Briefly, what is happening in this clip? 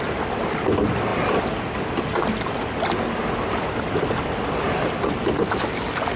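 Sculling boat under way.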